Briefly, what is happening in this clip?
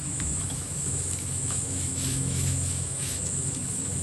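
Insects trilling steadily in woodland.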